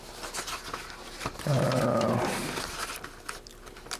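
A short, low, voice-like groan about one and a half seconds in, lasting under a second, with faint rustling of paper sheets around it.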